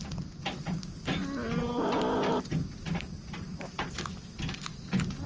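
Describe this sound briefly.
Backyard chickens clucking on and off as they feed.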